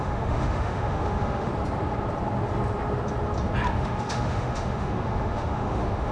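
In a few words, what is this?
machinery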